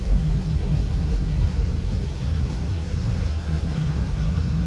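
Dense, droning noise from an experimental noise/breakcore track, with a steady low hum under a rumbling, engine-like wash.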